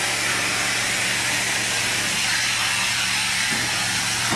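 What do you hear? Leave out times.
A TM13G cleaning machine's engine runs steadily.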